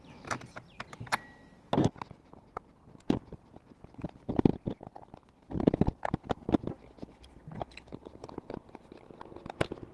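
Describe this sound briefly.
Irregular clicks, taps and knocks of a nut driver, screwdriver and loose screws against a chainsaw's plastic housing as it is unscrewed and taken apart.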